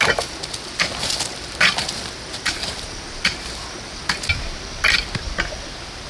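Metal hoe blade chopping into dry, stony soil: about seven sharp, crunchy strikes, each a little under a second apart.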